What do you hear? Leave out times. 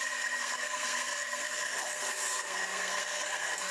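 Värnamo 24-inch metal shaper running, its motor and drive giving a steady whine while the ram strokes back and forth and the tool cuts the metal face.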